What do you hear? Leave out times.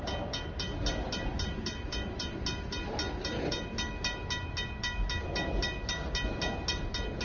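Freight cars rolling past slowly, their wheels rumbling on the rails, while a RACO mechanical crossing bell rings with rapid, even strikes.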